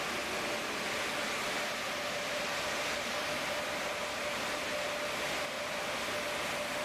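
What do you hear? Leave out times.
Motor City Wash Works car wash blower dryers running: a loud, steady rush of air with a steady whine through it.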